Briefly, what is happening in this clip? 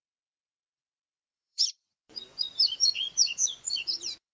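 Papa-capim grego (coleiro grego flautado, a seedeater) singing.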